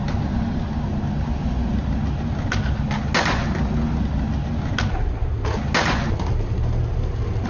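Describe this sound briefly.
Skateboard wheels rolling over stone paving with a steady low rumble, broken by a string of sharp cracks and slaps as the board is popped and slams down on attempts to clear the gap.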